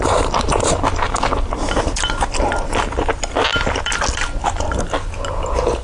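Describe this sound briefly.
Close-miked eating: crunchy chewing of bean sprouts and vegetables from a sour soup, with wet slurps and sips of the broth from a bowl.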